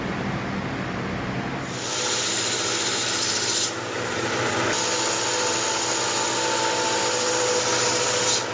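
Belt grinder running with the front of a knife handle and its metal bolster held against the abrasive belt, a steady gritty hiss over the machine's drone. The hiss drops back twice, briefly, as the piece is eased off the belt, while the motor keeps running.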